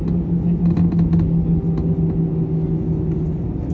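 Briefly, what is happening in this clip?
Airbus A321 cabin noise by the wing.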